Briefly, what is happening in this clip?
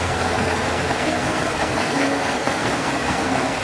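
Waterfall rushing steadily, a loud even roar of falling water.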